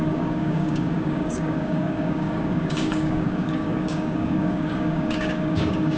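Steady hum of restaurant kitchen equipment, with a few light clinks of a fork and knife on a ceramic plate as chicken is cut.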